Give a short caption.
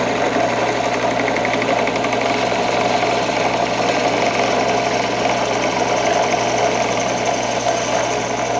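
A benchtop drill press runs with a steady motor hum as its bit bores pin holes through knife handle scales.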